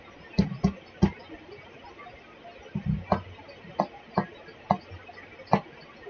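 Stylus tapping and clicking on a tablet's screen while handwriting a word, about ten sharp, faint taps at an irregular pace.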